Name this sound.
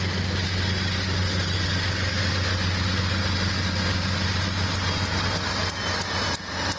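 passenger train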